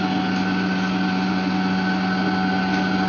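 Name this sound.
hum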